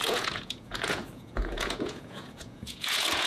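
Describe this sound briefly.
Parchment paper crinkling and rustling in repeated bursts as it is handled over rolled-out chocolate cookie dough, with a few soft knocks in between.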